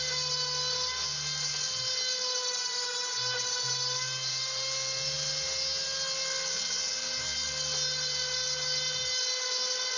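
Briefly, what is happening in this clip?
High-speed rotary tool, mounted in a stand as a small milling spindle, running continuously with a steady high-pitched whine whose pitch dips slightly now and then.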